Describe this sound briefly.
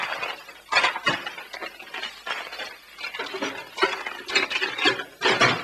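Rustling and knocking as papers and office items are handled on a desk, in irregular sharp strokes with a few louder knocks.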